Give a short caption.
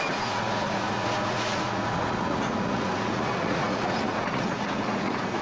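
Y81-1600 hydraulic metal baler running: a steady machine hum under dense mechanical noise, with scattered metallic clanks and knocks as compressed scrap is pushed out of the chamber as a bale.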